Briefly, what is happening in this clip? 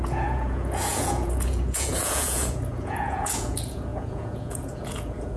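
Eating noodles from a bowl with chopsticks and a metal spoon: scattered clicks and clinks of the utensils against the bowl, with a few slurps and some chewing.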